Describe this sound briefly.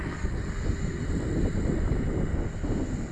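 Align T-Rex 600E electric RC helicopter in flight: its rotor and motor whine, rising and falling in pitch, over heavy wind buffeting on the microphone.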